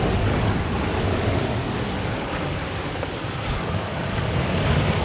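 Surf breaking and washing against a rocky sea cliff, a steady rushing noise, with wind buffeting the microphone.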